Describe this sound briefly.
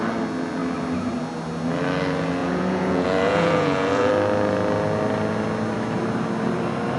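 Several car engines revving and running together, pitches rising and falling as the cars slide and spin on steel skid plates fitted in place of their rear wheels.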